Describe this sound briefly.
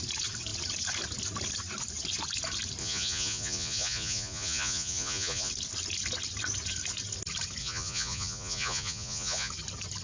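Water splashing and trickling steadily, thick with small drips and splashes, as a miniature water wheel turns and sheds water into a small pond.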